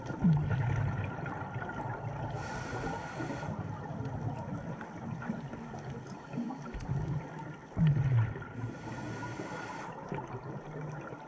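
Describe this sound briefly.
Scuba diver breathing through a regulator underwater, heard close up: a hissing inhale.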